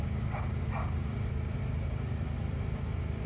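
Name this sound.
dog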